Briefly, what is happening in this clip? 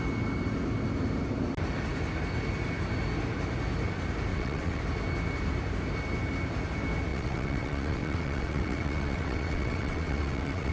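Steady din of a ship's engine-room machinery running, a constant low rumble with a thin high whine held over it.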